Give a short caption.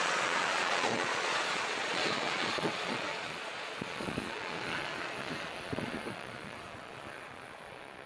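Boeing 777 airliner passing close on final approach.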